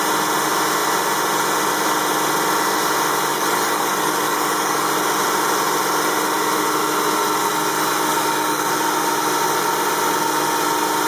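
Grimonprez semi-automatic bridge saw running steadily, its water-cooled blade cutting through a stone block under a water spray. A constant machine hum over an even hiss, unchanging throughout.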